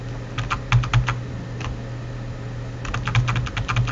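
Computer keyboard keys tapped in two quick bursts of clicks, with a single click between them, as the alt-tab window switcher is cycled. A steady low hum runs underneath.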